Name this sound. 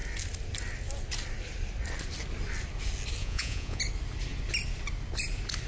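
squeaky shoes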